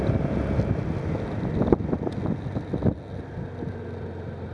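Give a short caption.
Engine and wind noise from a vehicle driving along a road, with a few brief knocks.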